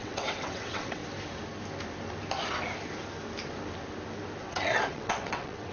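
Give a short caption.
Madras curry sizzling in a pan as it is stirred.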